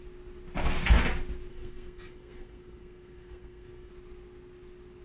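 A deep, audible exhale, one breathy rush lasting under a second about a second in, then quiet breathing. A faint steady tone sits underneath throughout.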